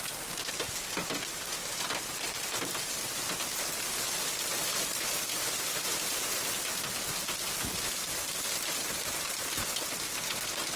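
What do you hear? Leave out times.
Heavy rain pouring down, a steady hiss with scattered sharp taps of drops striking close by.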